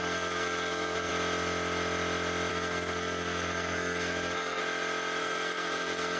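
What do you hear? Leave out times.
Gravity-feed paint spray gun spraying primer, its air hiss over the steady hum of a motor running.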